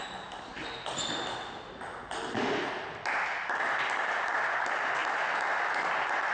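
A few sharp taps and a brief ringing ping, like a table tennis ball. Then spectators' hand clapping starts about three seconds in, grows louder a moment later and carries on steadily.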